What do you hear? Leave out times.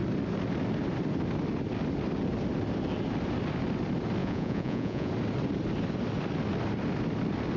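Honda CB1300SB inline-four motorcycle cruising at a steady speed, its engine and road noise under a constant wind rush buffeting the microphone.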